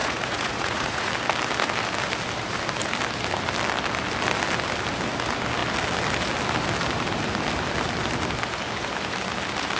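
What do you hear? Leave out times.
Steady rain falling, heard from under an umbrella.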